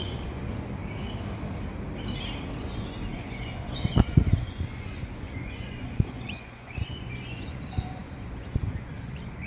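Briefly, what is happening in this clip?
Birds calling in short, repeated chirps scattered throughout.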